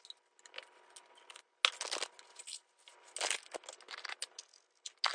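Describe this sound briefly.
Irregular crunching, scraping and clicking of hands-on kitchen prep at a glass mixing bowl: salt, liquid and paper cups being handled as a salty broth is mixed.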